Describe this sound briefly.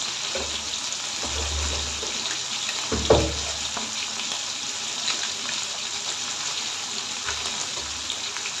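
Fish steaks shallow-frying in hot oil: a steady sizzle with scattered crackles and a few louder pops.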